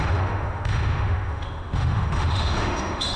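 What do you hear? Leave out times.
Basketball game on a hardwood court in a large echoing hall: the ball bouncing, players' running footsteps thudding, and short high squeaks of sneakers on the wood.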